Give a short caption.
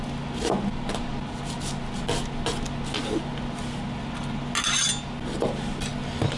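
Chef's knife cutting shallot and garlic on a plastic cutting board: scattered knocks and taps over a steady low hum.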